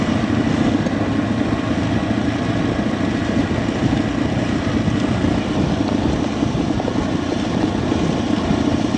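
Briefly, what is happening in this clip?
Yamaha TW200 motorcycle's single-cylinder engine running steadily as the bike is ridden along at an even pace.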